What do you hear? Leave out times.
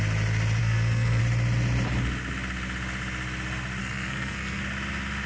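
Tourist road train's engine running as it tows its carriages along a street, heard from on board; its pitch rises and falls repeatedly as it speeds up and slows down.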